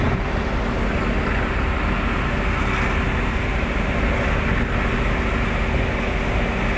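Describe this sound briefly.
Ship's engine running steadily: a constant low rumble and hum under a broad wash of noise.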